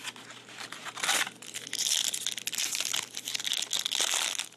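Foil wrapper of a Topps Chrome trading-card pack crinkling and tearing as it is pulled from the box and opened by hand. The crackle comes in several spells and is loudest near the end.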